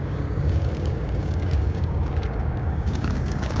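Plastic bags crinkling and rustling as bagged action figures are handled in a plastic tote, with a short burst of crackling about three seconds in, over a low steady rumble.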